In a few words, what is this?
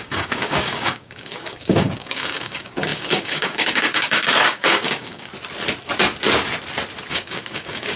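plastic bag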